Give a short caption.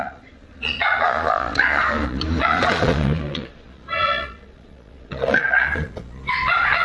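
Scattered metal clinks and knocks from hands working parts inside an opened automatic transmission case, with voices and animal calls in the background.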